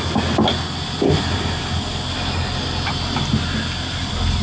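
Three light knocks and clicks in the first second and a half as a removed Morse engine-control head and its cables are handled, over a steady faint high hum.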